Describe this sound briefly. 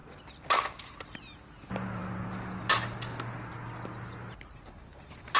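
Softball bat hitting tossed pitches in batting practice.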